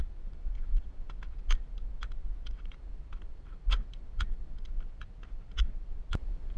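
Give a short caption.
Rapid, irregular plastic clicks and clacks of magazines being seated, pulled and turned in an airsoft M4 replica fitted with a star-shaped multi-magazine cluster, with a low rumble underneath.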